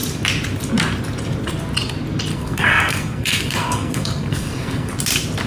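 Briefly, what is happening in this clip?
Cooked tiger prawns being peeled by hand and eaten up close: irregular sharp crackles and clicks of shell breaking and crunching, with chewing, over a steady low hum.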